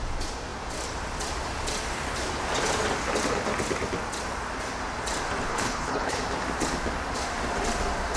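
BNSF freight train rolling along the tracks: a steady rumble with faint, regular clicking about twice a second.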